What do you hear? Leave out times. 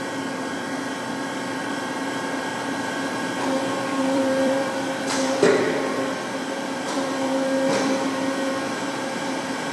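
TOS Hostivar BUB 50 universal cylindrical grinder running.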